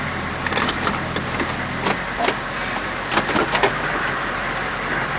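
Cab interior of a 1991 GMC diesel Suburban with the engine idling: a steady low hum, broken by two short clusters of clicks and rattles, one about half a second in and another around three and a half seconds in.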